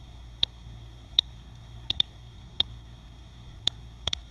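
Computer mouse button clicking: about eight short, sharp clicks at uneven intervals, some in quick pairs like double-clicks, over a faint steady low hum.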